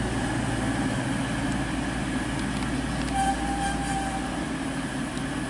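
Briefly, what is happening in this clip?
East Midlands Trains Class 222 Meridian diesel multiple unit at a station platform, its underfloor diesel engines running with a steady drone.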